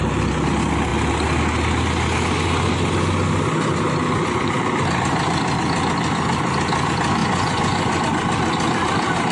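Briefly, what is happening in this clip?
Diesel engine of a JCB 3DX backhoe loader running steadily, its note changing as the machine works.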